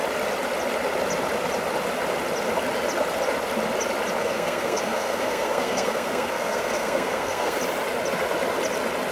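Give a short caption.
Shallow stream water running and rippling over rocks, a steady rushing hiss.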